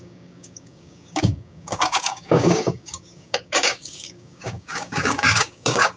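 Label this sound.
spoon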